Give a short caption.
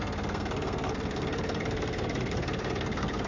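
Ford 1710 compact tractor's diesel engine idling steadily.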